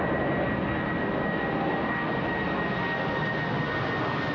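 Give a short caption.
A Boeing 747 jet airliner climbing out low overhead after takeoff from Heathrow, its four jet engines loud.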